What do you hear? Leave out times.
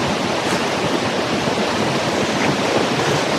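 Steady rush of running water from a stream, with a few faint rustles and clicks as a backpack is unpacked and a plastic bag is handled.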